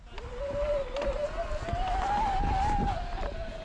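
A steady motor-like whine that climbs in pitch to a peak about two and a half seconds in and then falls back, over the low rumble of a mountain bike rolling on a dirt trail.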